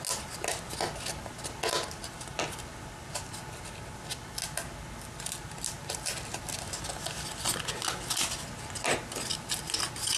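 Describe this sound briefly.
Pre-stamped pieces being pressed out of a thin pressed-wood board by hand.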